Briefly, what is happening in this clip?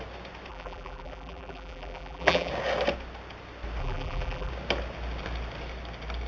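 Hand-cranked wooden automaton's hand-cut wooden gears, cams and levers ticking and clicking irregularly as the crank is turned.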